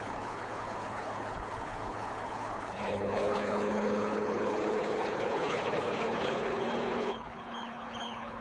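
Porsche 911 Turbo's flat-six engine running at steady revs, growing louder about a third of the way in and dropping back near the end. Near the end comes a series of short high chirps, about two a second.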